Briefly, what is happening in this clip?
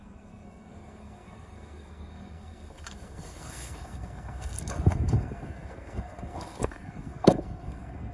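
Handling noise from a handheld phone as someone moves through a car's rear seat and climbs out: a low steady rumble.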